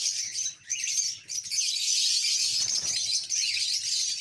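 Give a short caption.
Lovebirds chattering.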